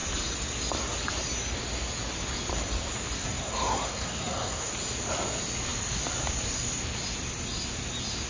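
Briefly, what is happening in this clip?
A faint chorus of insects calling outdoors, a steady high-pitched drone, with a few soft footsteps and scuffs on stony soil.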